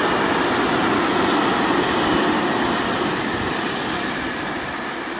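Freight train of covered hopper wagons rolling past at speed: a steady rumble and rattle of wheels on rail. It eases off in the last couple of seconds as the tail of the train draws away.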